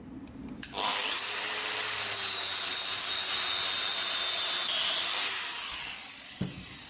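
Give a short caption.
Handheld electric drill running.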